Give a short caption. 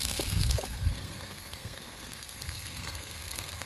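Hot oil sizzling and bubbling in a wide steel wok over a fire, with a rooster crowing in the background.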